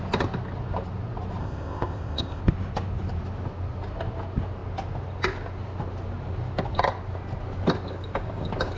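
Power cables and plugs being handled, with scattered clicks and knocks over a steady low hum.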